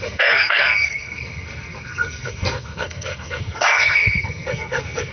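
Dog barking sharply: two quick barks near the start and one more about four seconds in, with dogs panting in between.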